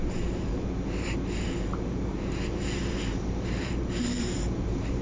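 Newborn baby feeding from a bottle, breathing noisily through the nose in short snuffly puffs between sucks, roughly two a second, with a small squeak at the start.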